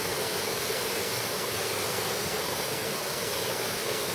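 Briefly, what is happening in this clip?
Steady rushing of river white water pouring over a dam spillway and rocky cascades.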